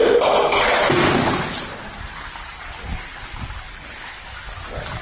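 Hydraulic ram pump knocking as its waste valve slams shut, with water splashing. There are three sharp knocks in the first second or so, then only a quieter wash of running water.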